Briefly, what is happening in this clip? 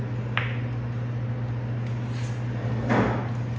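Sinuca balls clicking on the table.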